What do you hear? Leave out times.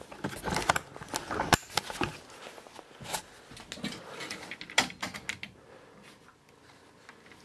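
Irregular sharp clicks and knocks over rustling: the handling noise of a person moving about with a handheld camera and gear.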